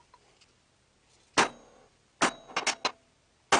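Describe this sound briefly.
Small steel hand tools (a square, a scribe, a steel rule) and a block of steel bar stock clinking and clacking as they are handled and set down on a steel work surface while the block is marked out.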